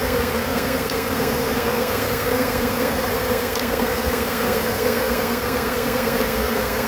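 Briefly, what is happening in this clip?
Many honeybees buzzing around an opened colony: a steady, dense hum, with a few light clicks.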